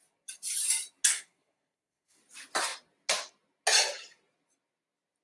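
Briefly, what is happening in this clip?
A metal spoon scraping and knocking against a frying pan in a handful of short, separate bursts, stirring and tossing sauced eggplant.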